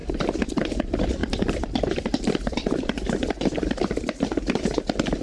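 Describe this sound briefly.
A crowd walking along a paved street: many footsteps overlapping irregularly, with the walkers' voices mixed in.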